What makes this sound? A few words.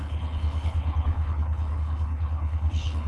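rumble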